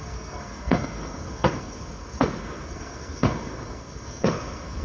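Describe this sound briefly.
Distant fireworks going off.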